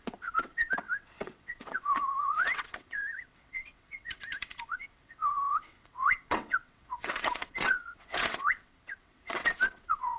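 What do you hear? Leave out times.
A person whistling a wandering tune in short phrases, its pitch sliding up and down, over a string of sharp clicks and knocks.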